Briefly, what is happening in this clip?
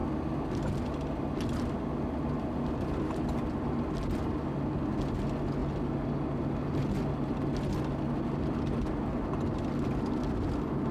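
Cabin noise inside a ZAZ Slavuta on the move: the engine running, tyres on asphalt, and frequent clicks and knocks from rattling body and trim panels, with almost no sound insulation.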